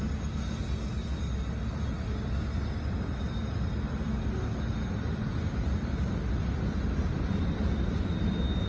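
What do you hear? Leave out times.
Freight train's covered hopper cars rolling past, a steady rumble of steel wheels on rail.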